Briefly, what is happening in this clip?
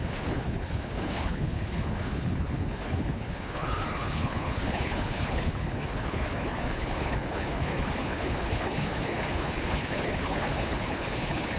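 Wind-driven lake surf breaking and churning along the shore in a steady, continuous rush. Strong wind buffets the microphone, adding a heavy low rumble.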